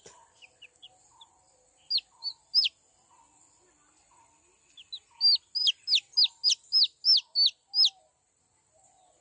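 Red junglefowl chicks peeping: short, high peeps that fall in pitch. Three loud peeps come about one and a half seconds in, then a quick run of about a dozen from about four and a half to seven and a half seconds in.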